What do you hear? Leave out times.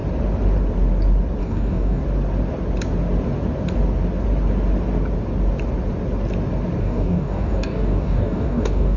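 A steady low rumble throughout, with scattered faint clicks and smacks of a person chewing food.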